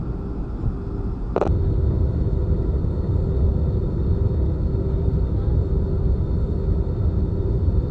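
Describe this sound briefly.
Steady drone of an airliner's engines and rushing air, with a faint steady hum over a deep rumble.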